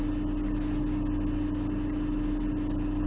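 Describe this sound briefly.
A steady low hum, one held tone with fainter lower tones beneath it, over light hiss.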